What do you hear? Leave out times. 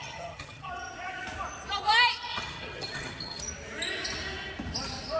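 Basketball being dribbled on a hardwood gym floor during play, with sneakers squeaking and spectators' voices echoing in the large gym.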